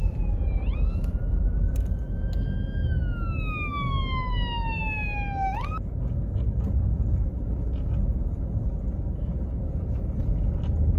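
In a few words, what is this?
siren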